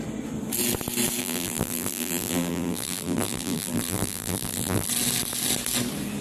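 Stick (shielded metal arc) welding on a steel pipe: the arc strikes about a second in and crackles and spits with sharp pops as the electrode burns, breaks off briefly near the three-second mark, then runs again until about six seconds in.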